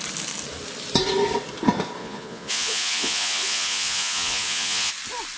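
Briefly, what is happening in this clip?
Potatoes frying in a pan with a steady sizzle, which steps louder and quieter several times. A few sharp knocks of a utensil against the pan are heard.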